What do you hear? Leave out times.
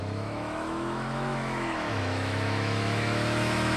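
Turbocharged Ford F-150 engine accelerating hard.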